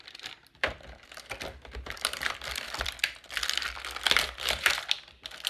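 Clear plastic blister packaging crinkling and clicking as it is handled and pried apart. From about half a second in, a low rumble of handling sits under it.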